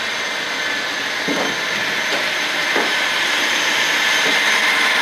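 H0-scale model train, a diesel locomotive hauling coaches, running along two-rail track toward the listener: a steady whirring hiss of motor and wheels that grows louder as it nears.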